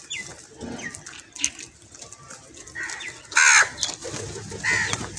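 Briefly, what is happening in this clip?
A flock of house crows cawing.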